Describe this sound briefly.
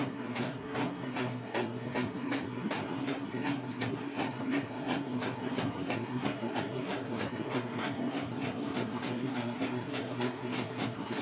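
A large troupe of Urumulu folk drummers playing together.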